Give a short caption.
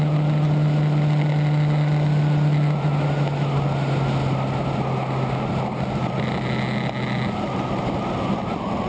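Motorcycle engine running while riding, heard from an onboard camera with wind and road noise. The engine note falls slowly for most of the stretch.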